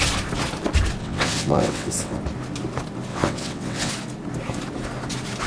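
Pliers cutting the metal hog rings that fasten a car seat's cover to its foam cushion: scattered short clicks and snips amid the rustle of the cover being pulled back.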